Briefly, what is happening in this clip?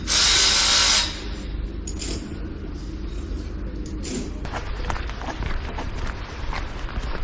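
Building-site work: scattered knocks and clatter from workmen.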